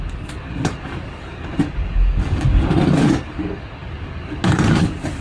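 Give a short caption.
Cardboard box being handled and opened: scattered taps, scrapes and sharp clicks as it is turned over and its taped flaps are worked open.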